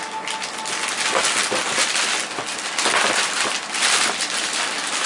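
A clear plastic accessory bag being handled and crinkled, rustling throughout with sharper crackles about one and a half seconds in and again about three seconds in.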